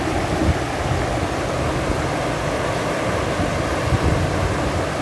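Shallow mountain river running fast over stones and cobbles in low riffles: a steady rush of water.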